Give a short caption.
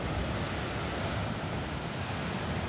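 Sea surf breaking on a rocky shore.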